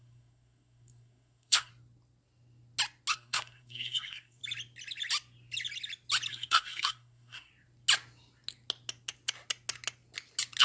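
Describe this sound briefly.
Budgerigars warbling and chattering, a scratchy run of notes broken by sharp clicks and fast runs of clicks.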